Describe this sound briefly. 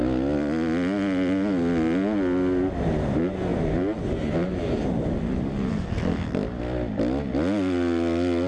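Dirt bike engine being ridden hard, revving up and dropping back again and again as the rider throttles and shifts through the gears.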